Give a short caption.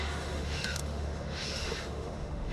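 Penn Clash spinning reel's drag giving line as a hooked fish runs. It comes in short spurts.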